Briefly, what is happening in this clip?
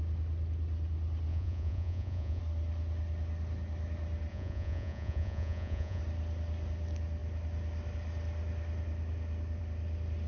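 Boat engine running steadily with a deep, even drone, over a hiss of wind and water.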